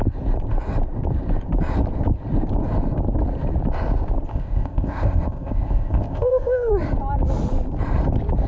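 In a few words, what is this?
footsteps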